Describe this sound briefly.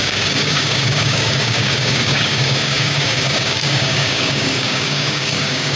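Märklin model trains running on metal track.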